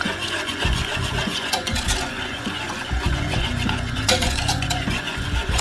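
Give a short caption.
A wire whisk stirring thick white sauce in a metal milk pan.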